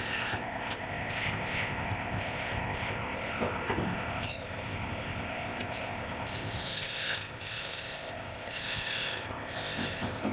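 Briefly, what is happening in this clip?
Hand-held turning chisels cutting a spinning wooden table leg on a wood lathe: steel scraping and shaving the wood, swelling and dipping in loudness as each cut is made, over a steady low hum.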